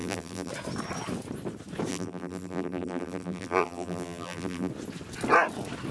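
A dog barks twice, short and sharp, about two seconds apart; the second bark is louder. Beneath them runs a steady jumble of low background noise.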